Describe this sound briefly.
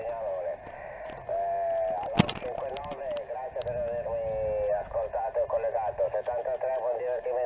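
Wind and road rush while cycling.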